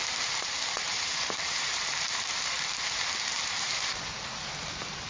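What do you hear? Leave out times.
Vegetables sizzling in a wrought iron frying pan over a wood fire, with sharp crackles and pops from the burning wood.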